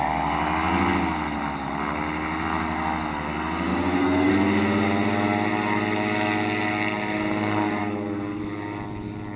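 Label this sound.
paramotor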